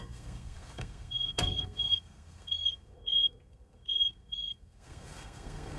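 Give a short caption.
Microwave oven: a sharp click as the door shuts.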